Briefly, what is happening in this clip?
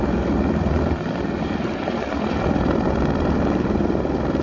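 Helicopter hovering close overhead, its rotor and turbine noise loud and steady with a rapid rotor beat, while holding the sling line to a crashed light aircraft for an airlift.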